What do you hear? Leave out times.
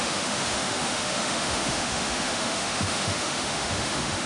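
Steady rushing of river whitewater breaking over a standing wave in fast rapids, with a few brief low thumps.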